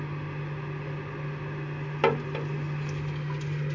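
Mud turtle's claws and shell knocking against the wall of a plastic container as it scrabbles in shallow water: one sharp knock a little under two and a half seconds in and a softer one near the end, over a steady low hum.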